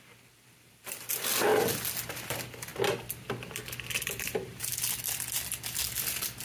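Clear plastic packaging — a blister tray and plastic bags — crinkling and rustling as hands rummage through it, starting about a second in, with the loudest crackle shortly after and smaller ones following.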